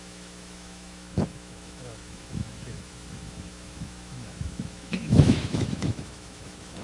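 Steady electrical hum from the hall's sound system, broken by a sharp thump about one and a half seconds in as a handheld microphone is handled, then soft knocks and rustling. A short muffled voice comes about five and a half seconds in.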